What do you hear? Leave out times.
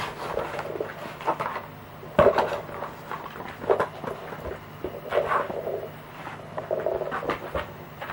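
A Pembroke Welsh corgi working at its treats: irregular knocks, clatters and rustles as it noses a snack bag and bites, carries and drops a hard plastic treat toy on the floor, with paws tapping on the floor.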